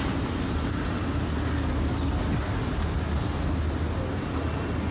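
Steady low rumble of outdoor background noise, even and unbroken.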